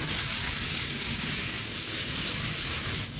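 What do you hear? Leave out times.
Paint roller on an extension pole being rolled through wet paint on a wall in repeated strokes: a hissing rub with many small irregular crackles.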